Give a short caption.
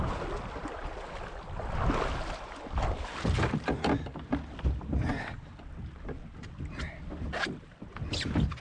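Shallow river water rushing through a riffle, with splashing as a person wades through it towing a loaded canoe on a rope.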